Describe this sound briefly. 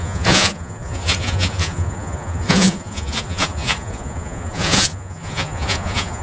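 Metal garden shovel scraping into a pile of finished compost and tossing scoops onto a hardware-cloth sifting screen.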